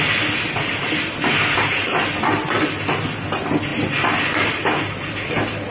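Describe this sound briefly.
A metal spoon stirring boiled corn kernels in masala in a metal kadai.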